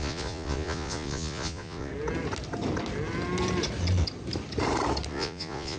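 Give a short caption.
Cattle mooing.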